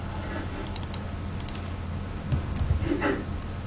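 Scattered sharp clicks of a computer keyboard and mouse, irregular taps over a steady low electrical hum, with a short muffled thud about three seconds in.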